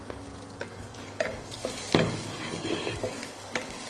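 Chopped garlic and sliced shallots sizzling in coconut oil in a frying pan, stirred with a wooden spatula that knocks and scrapes against the pan a few times, the loudest knock about two seconds in.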